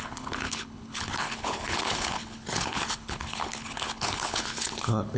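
A paper survival-guide leaflet rustling and crinkling in short, irregular bursts as it is handled. Speech begins near the end.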